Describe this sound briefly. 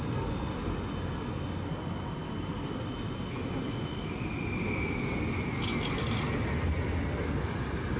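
CAF Urbos 3 low-floor tram approaching and passing close by, its wheels rumbling on the rails.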